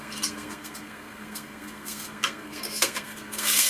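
Light metal clinks and taps as alcohol-stove parts are handled and fitted together, with a scraping rub near the end as one is set down on the metal stove stand.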